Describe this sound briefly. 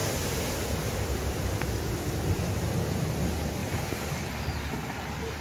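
A car ploughing fast through a flooded ford, throwing up a big splash of water.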